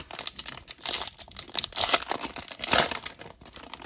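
Foil wrapper of a Topps Finest trading-card pack crinkling and tearing as it is pulled open by hand, a dense run of crackles.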